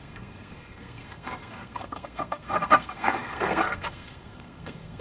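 Wooden canoe paddles knocking and scraping against a wooden deck railing as they are leaned up on it. A scatter of sharp wooden knocks and rubbing starts about a second in, with the loudest knock near the middle and one more knock near the end.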